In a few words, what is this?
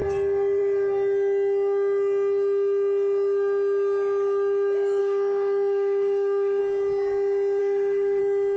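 conch shell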